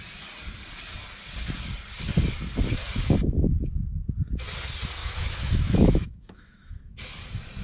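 Aerosol can of spray adhesive hissing in three long bursts, with short breaks about three and a half seconds in and again just after six seconds. Irregular low rumbling runs under the spraying in the middle, loudest about six seconds in.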